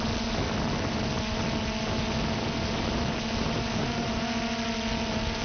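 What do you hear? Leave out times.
Quadcopter drone hovering and flying, its propellers giving a steady multi-tone whine over a rush of air.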